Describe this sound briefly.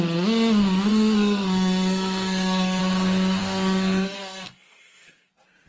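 Cordless DeWalt oscillating multi-tool running steadily as it trims overhanging fiberglass cloth along the edge of a foam-core panel.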